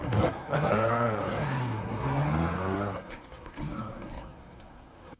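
Car engine running with its pitch falling and then rising again, as if easing off and accelerating; it fades over the last couple of seconds and cuts off abruptly.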